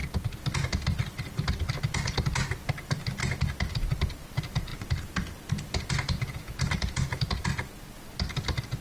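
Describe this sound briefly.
Typing on a computer keyboard.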